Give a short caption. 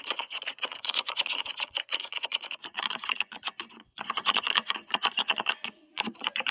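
Fast, continuous typing on a computer keyboard: a dense stream of key clicks with a few brief pauses.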